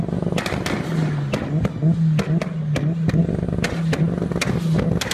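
Mitsubishi Lancer Evolution's turbocharged four-cylinder engine held at steady revs, broken by a rapid, irregular string of sharp pops and bangs from the exhaust.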